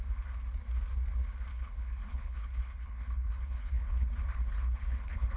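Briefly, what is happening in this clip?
Steady low rumble of a 4x4 driving along a rough dirt track, picked up by a camera mounted on the bonnet.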